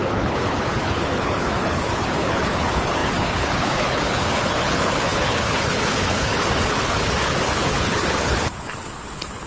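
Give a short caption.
Mountain stream rushing over rocky rapids: a steady, loud rush of water.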